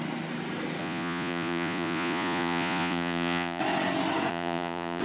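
Distant engine drone swelling gradually louder toward the middle, like a motor passing by.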